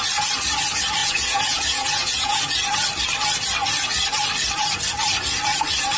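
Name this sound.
spoon stirring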